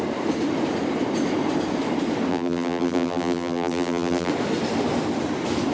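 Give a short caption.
A level-crossing warning alarm sounds two alternating tones over and over.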